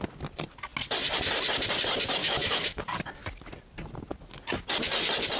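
Air rushing through a pump hose into the inflatable side chamber of a folding kayak. It comes as two long stretches of loud hissing with a gap between them, and the whole is played four times faster than life.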